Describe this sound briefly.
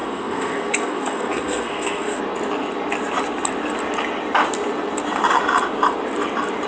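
Eating sounds from chewing a soft French bread sandwich.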